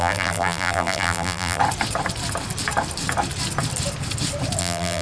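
Stone roller rubbed back and forth on a flat stone grinding slab (shil-nora), grinding soaked dried red chillies and cumin into a paste: a rapid run of scraping, knocking strokes. A short animal call is heard about four and a half seconds in.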